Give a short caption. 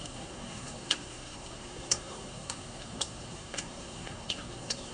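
People chewing mouthfuls of butter-toasted bread sandwich, heard as scattered quiet mouth clicks.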